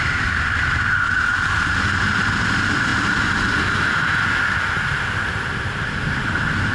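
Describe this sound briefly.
Steady rush of airflow over a helmet-mounted camera microphone as a skydiver descends under an open parachute canopy.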